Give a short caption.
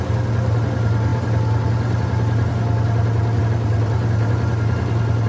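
Steady low hum of an idling engine, even and unbroken.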